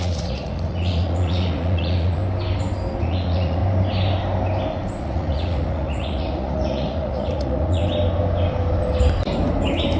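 Short high chirps repeated about twice a second, from a chirping animal, over a low steady hum.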